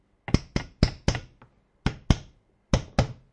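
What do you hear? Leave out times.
Small hammer tapping a part home on the spindle of a semi-universal dividing head, metal on metal. A few light taps come first.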